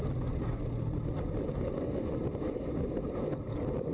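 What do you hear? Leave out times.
Car engine running and rough road rumble heard from inside the cabin as the car slides off a snow-covered road and ploughs into deep snow.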